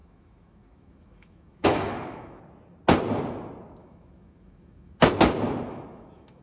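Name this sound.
pistol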